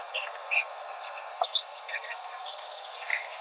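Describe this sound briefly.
Many songbirds singing and chirping at once, short quick calls overlapping without a break, over a steady background hiss.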